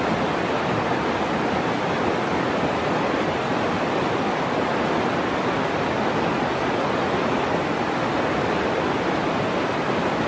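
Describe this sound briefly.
A shallow, rocky mountain river rushing over boulders and cobbles in whitewater riffles: a steady, even rush of water.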